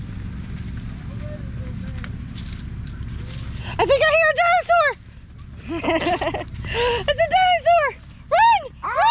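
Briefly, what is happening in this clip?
A toddler babbling in high-pitched bursts of wordless, rising-and-falling vocal sounds.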